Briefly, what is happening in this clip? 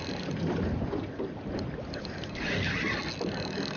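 Spinning reel worked while fighting a strongly pulling fish.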